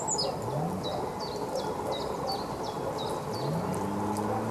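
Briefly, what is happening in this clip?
Great tit calling.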